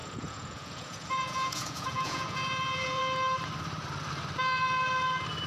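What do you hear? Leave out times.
Vehicle horn honking in two long blasts.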